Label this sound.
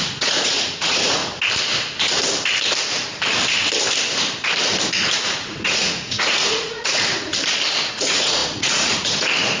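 clapping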